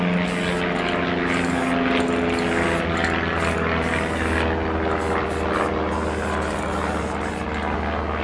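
An aerosol spray-paint can hissing in short repeated bursts as lines are sprayed. Under it runs a louder steady engine drone, several tones that slowly shift in pitch.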